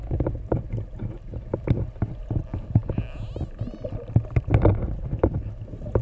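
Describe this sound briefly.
Underwater sound through a snorkeler's camera housing: a low rumble of moving water with many irregular knocks and a faint steady hum.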